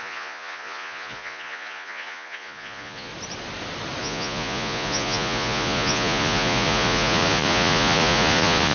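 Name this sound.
waterfall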